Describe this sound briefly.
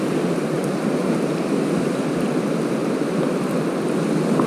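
Steady rushing of a steelhead river's current, an even noise with no breaks.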